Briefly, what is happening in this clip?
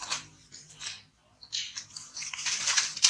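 Dry fallen leaves crunching and rustling in irregular bursts.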